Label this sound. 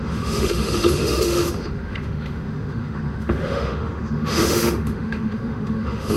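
pouring liquid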